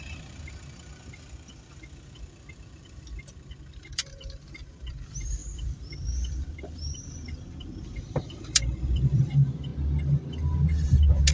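Low rumble of an Opel Meriva's engine and tyres heard from inside the cabin while driving slowly around a corner, swelling as the car gathers speed near the end. A few short bird chirps come in from outside about halfway through, with a few sharp clicks.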